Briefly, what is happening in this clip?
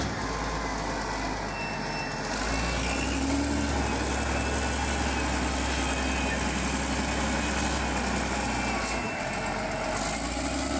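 Caterpillar 980B wheel loader's diesel engine running loud and steady, its pitch rising and falling as the loader raises and works its bucket.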